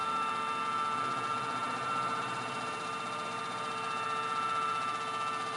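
Small electric motor of a modified Miele W1 toy washing machine, on a new speed controller, running steadily with a high whine as the drum turns with water inside.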